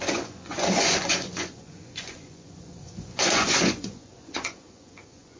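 A plastic cat track toy rattling as a cat bats the mouse around inside its track: a run of short clattering bursts, the loudest about three and a half seconds in.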